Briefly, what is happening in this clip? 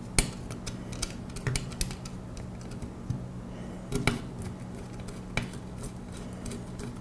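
Scattered light metallic clicks and clinks of aluminium C-channel and M3 hardware being handled while hex cap bolts are tightened into the channel end caps.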